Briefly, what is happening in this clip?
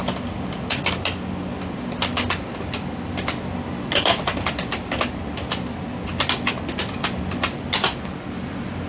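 Typing on a computer keyboard: short, irregular runs of keystrokes with pauses between.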